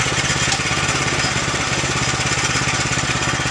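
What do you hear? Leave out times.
Woodland Mills HM122 portable bandsaw mill running steadily, its gas engine driving the band blade as the head is pushed through a log.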